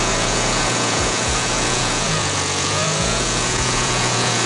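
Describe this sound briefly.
Toyan FS-S100G miniature four-stroke nitro engine being restarted after stalling, spun by its belt-driven electric starter, with a steady, even mechanical whir.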